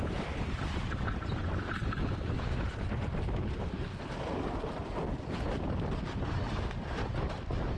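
Heavy wind buffeting the microphone aboard a sailboat, a steady loud rumble over a rushing hiss of wind and water.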